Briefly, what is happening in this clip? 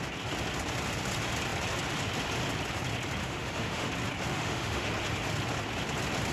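Heavy rain pouring against an RV window, heard from inside.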